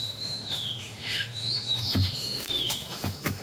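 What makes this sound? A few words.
bird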